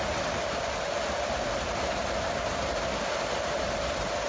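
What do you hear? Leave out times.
Steady rush of wind and engine drone on the open rear cargo ramp of a military transport aircraft in flight, with a constant mid-pitched hum running through it.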